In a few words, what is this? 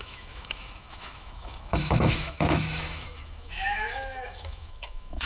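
animal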